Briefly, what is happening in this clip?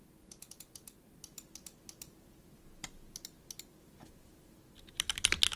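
Typing on a CMG TKL v2 mechanical keyboard with lubed Gateron Oil King linear switches in an aluminium full plate on an o-ring mount, under CRP Tulip R4 keycaps.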